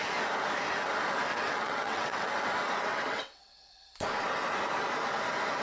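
Propane turbo torch flame hissing steadily while it heats the end of a hard-drawn copper pipe to red heat. The hiss drops out briefly about three and a half seconds in and comes back with a sharp click.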